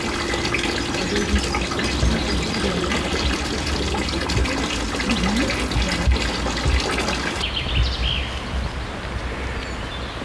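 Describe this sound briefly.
Outdoor ambience: birds calling now and then over a low, steady rumble. A busier first stretch.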